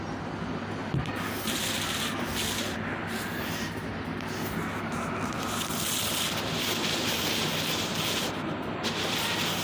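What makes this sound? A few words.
rustling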